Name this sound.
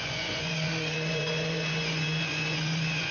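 power tool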